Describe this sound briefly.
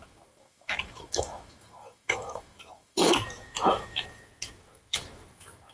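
A person chewing a mouthful of food, with irregular mouth clicks and smacks at uneven intervals.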